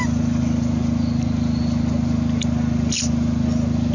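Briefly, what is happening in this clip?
A steady low mechanical drone, like a motor running.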